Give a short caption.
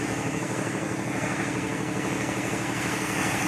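An engine runs steadily at one constant speed.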